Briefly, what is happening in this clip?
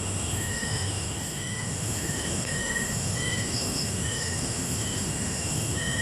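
A faint night chorus of insects: several trill steadily at different high pitches, some in quick even pulses.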